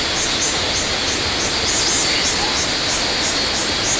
頂草南, 埔里鎮桃米里 - Next to the river
Bird sounds, Cicadas cry, The sound of the river, Frog sounds